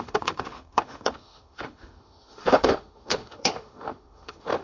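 Irregular metal clicks and clanks of a socket wrench working the radiator's 12 mm mounting bolts, with a few louder knocks around the middle.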